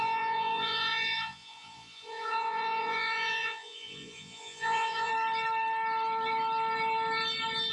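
CNC router spindle whining at a steady high pitch as its bit carves a relief pattern into wood. The whine drops away briefly twice, about one and a half seconds in and about four seconds in, then comes back.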